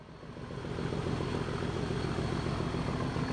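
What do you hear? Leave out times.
English Electric Class 37 diesel locomotive under power, its V12 engine running louder and louder as it approaches.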